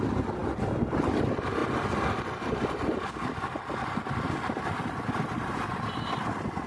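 Wind noise on the microphone over a motor scooter's engine and its tyres on the road while it is ridden.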